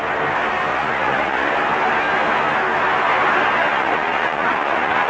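Crowd noise in a boxing arena, a steady din of many voices that swells a little through the middle, heard through an old soundtrack with the highs cut off.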